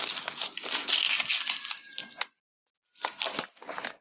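Masking tape being peeled off the edge of watercolour paper: a long crackling rip lasting about two and a half seconds, then two short rips near the end.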